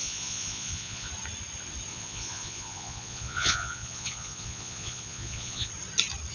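A steady, high insect chorus, like crickets, with a few short high chirps and light clicks near the middle and toward the end.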